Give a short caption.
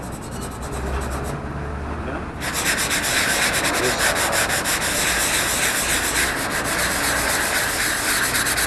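Hand sanding pad rubbed back and forth over patched plaster filler in quick, continuous strokes, a steady scratching with a few short pauses.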